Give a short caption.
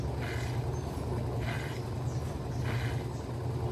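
Electrolux Top 8 (LE08) top-loading washing machine running with its cabinet off, most likely in its 700 RPM spin. It gives a steady low motor hum.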